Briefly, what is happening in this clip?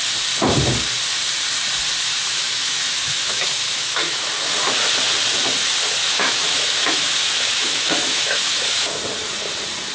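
Sliced steak and vegetables sizzling in a hot pan on the stove.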